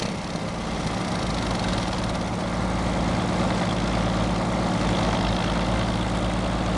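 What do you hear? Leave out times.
Caterpillar D6 crawler tractor's diesel engine running steadily at idle.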